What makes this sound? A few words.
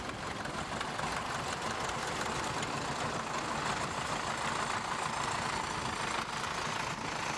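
tractor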